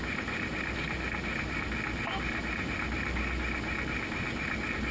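Motorcycle engine idling steadily at a standstill, with wind buffeting the bike-mounted microphone and a single short click about two seconds in.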